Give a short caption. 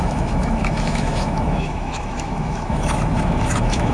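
Biting and chewing crunchy potato-crusted Korean corn dogs.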